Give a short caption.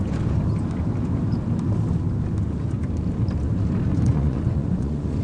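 Cabin noise of a Nissan NV200 van driving on a narrow mountain road: a steady rumble of engine and tyres.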